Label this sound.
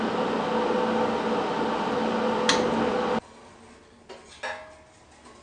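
chainsaw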